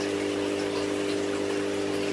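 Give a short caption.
Aquarium filter pump running with a steady hum, over the constant rush of moving water with faint drips and splashes.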